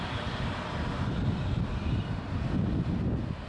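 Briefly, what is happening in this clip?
Kawasaki C-2 military transport's twin turbofan engines running as it taxis: a loud, steady jet rush and hiss over a low rumble.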